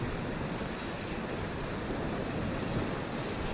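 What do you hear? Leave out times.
Steady, loud rushing of a flooded whitewater river churning around a kayak.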